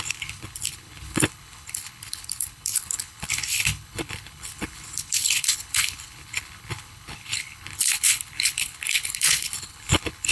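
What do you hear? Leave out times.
Scissors snipping through a clear adhesive sheet to cut apart the metal pendant frames stuck on it. The snips come in scattered short clusters with quiet pauses between, with some light crinkling of the sheet.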